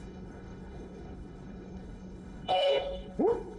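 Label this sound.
vending machine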